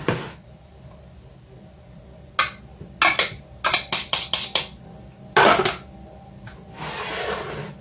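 Kitchenware clinking and knocking as margarine is tipped from a glass scale bowl into a mixing bowl and a table knife is handled: a string of short clicks, one louder knock a little past halfway, then a soft scraping rustle near the end.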